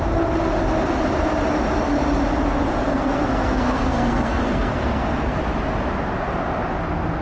berlin, bundesplatz: unter autobahnbrücke - the city, the country & me: under motorway bridge
strange and unfriendly place: unlighted parking under motorway bridge
the city, the country & me: april 10, 2013